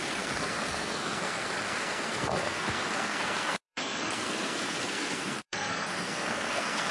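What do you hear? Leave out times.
Small creek running over rocks, a steady rush of water broken by several short dropouts.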